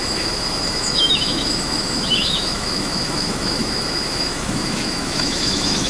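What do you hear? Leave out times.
A cricket or bush-cricket keeps up a steady, evenly pulsed high chirping, with scattered short bird calls. Underneath is a low rumble, with thunder dying away in the first moment as a storm approaches.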